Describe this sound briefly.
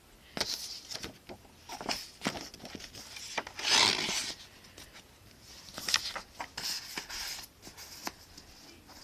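Paper inserts and a DVD box set's packaging handled.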